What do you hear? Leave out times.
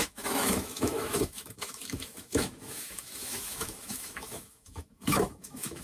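Cardboard shipping box being cut open with a knife: scraping, rasping strokes as the blade slits the packing tape, broken by sharp knocks and snaps of the cardboard flaps.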